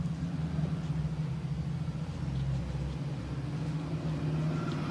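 A motor running with a low, steady hum and a deep rumble underneath; the rumble eases a little past halfway.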